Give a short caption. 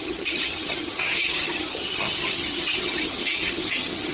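Metal spatula clanking and scraping against a large iron wok as chowmein noodles are stir-fried, with a steady sizzle of frying underneath and frequent irregular clicks from the spatula striking the pan.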